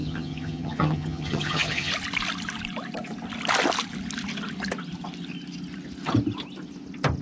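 A hooked crappie splashing and thrashing at the water's surface beside a small fishing boat as it is reeled in, with one loud splash about three and a half seconds in. A few short knocks follow near the end, over a steady low hum.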